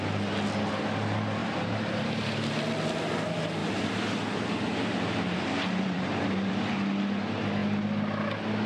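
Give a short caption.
Racing trucks' diesel engines running hard on a race circuit.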